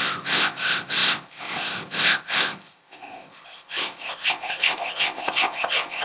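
Handsaw cutting through a wooden guitar body blank in steady back-and-forth strokes, about three a second. After a short pause about three seconds in, a small block plane shaves the wood in quicker, shorter strokes.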